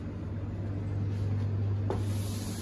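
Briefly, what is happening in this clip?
Steady low hum of refrigerated display freezers.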